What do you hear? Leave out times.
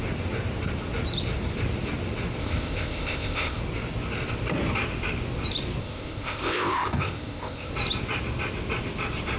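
Siberian husky panting.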